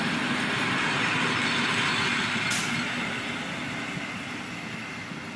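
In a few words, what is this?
diesel railcar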